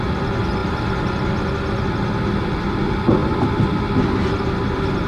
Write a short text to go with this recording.
Désert du Bahrain - sur la route du "Three of Life", Extraction sur le champ pétrolifère.